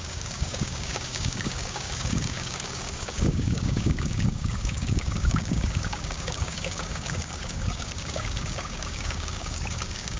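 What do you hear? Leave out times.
Water running and sloshing over a green plastic riffled gold-cleanup tray, washing muddy gold concentrates across the riffles.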